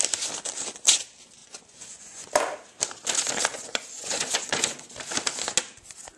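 A taped-up paper envelope being cut and torn open with a knife, the paper crinkling and rustling in irregular bursts as it is handled.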